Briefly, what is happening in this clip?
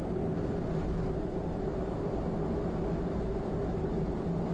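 A car cruising at steady expressway speed: constant tyre and engine noise with a steady low drone.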